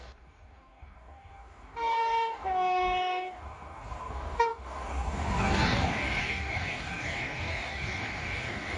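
Avanti West Coast electric train sounding its two-tone horn, a higher note then a lower one, followed by a short high toot. The train then passes at speed with a loud rush of wheels and air.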